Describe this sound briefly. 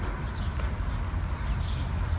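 Hoofbeats of a horse loping on soft arena dirt, heard faintly over a steady low rumble.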